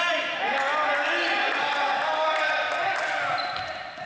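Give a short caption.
Several young people's voices calling and shouting over one another in an echoing sports hall, with scattered thuds on the floor.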